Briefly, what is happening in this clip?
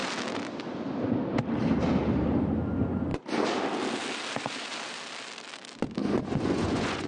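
A set of firework cans firing.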